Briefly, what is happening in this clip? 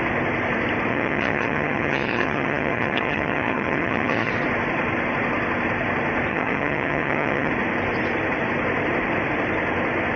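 Steady, even hiss of noise with a faint low hum underneath, unchanging throughout.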